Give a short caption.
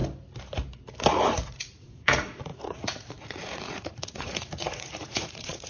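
A cardboard trading-card blaster box being torn open and its wrapped card packs handled: irregular tearing, crinkling and crackling.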